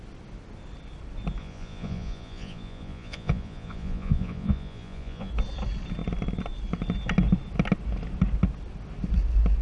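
Skis sliding over packed, groomed snow as the skier gathers speed, with scattered sharp knocks and clicks from the skis, poles and gear. A faint, thin, high-pitched whine comes and goes through the middle.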